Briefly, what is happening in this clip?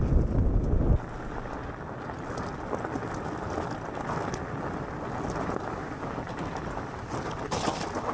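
Mountain bike tyres rolling over a gravel road, a steady crackling rush.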